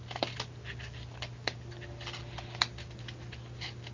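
Small scissors snipping at stiff craft foam, a scatter of faint sharp clicks and snips.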